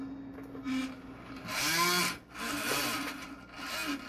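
Servo motor swinging a long metal arm back and forth, whining in several swells that bend in pitch, the loudest about two seconds in and weaker ones after, over a steady low hum: the PID loop is in a damped oscillation with the integrator gain set too high.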